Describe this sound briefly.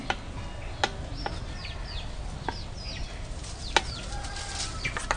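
Birds calling and clucking, with a few sharp clinks of a steel spoon against a steel plate as chocolate is spread over a cake.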